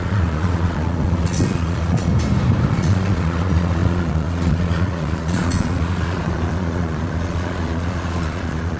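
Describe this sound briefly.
Freight train of railroad tank cars rolling steadily past: a continuous low rumble of steel wheels on rail.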